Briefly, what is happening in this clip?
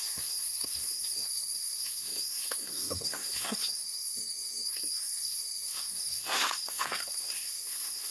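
Crickets and other night insects chirring steadily in two high-pitched bands, with scattered clicks and rustles over them.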